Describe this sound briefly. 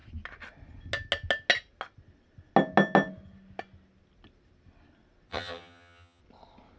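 Quick metallic clinks and taps from an espresso portafilter and the dosing cup seated on it being handled and knocked, coming in several short runs of a few rapid strikes each.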